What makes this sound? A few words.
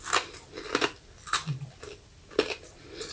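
chewing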